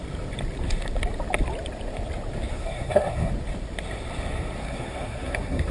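Muffled underwater ambience heard just below the surface of shallow sea water: a faint, steady low rumble of moving water with a few faint scattered ticks.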